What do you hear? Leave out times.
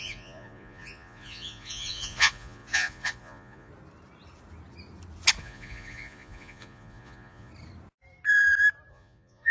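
Rainbow lorikeets chattering: many short, high, scratchy calls in quick irregular succession.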